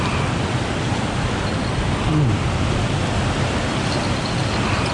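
Steady rushing outdoor noise with a low rumble, and one short low sound about two seconds in.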